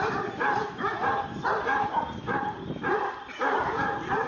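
Kangal shepherd dogs barking over and over, about two barks a second, the barks overlapping.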